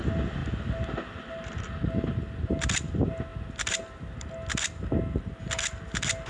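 Distant railway level-crossing warning bell ringing, a single tone on and off in a steady repeating beat, over the low rumble of a Seibu commuter train pulling away, which fades after the first second. From about three seconds in, sharp clicks come about once a second.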